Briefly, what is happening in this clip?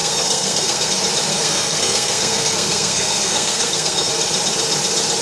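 Air compressor running steadily, with the hiss of a gravity-feed paint spray gun spraying.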